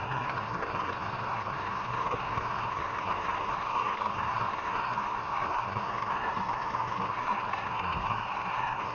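Model railway train running along the track, heard through a camera mounted on the train: a steady motor whir over a low rumble from the wheels on the rails.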